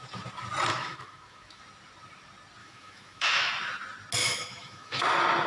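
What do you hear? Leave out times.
Screwdriver and hands working inside a stereo amplifier's metal chassis: scattered clicks, scrapes and clattering as screws are taken out and the main circuit board is lifted free.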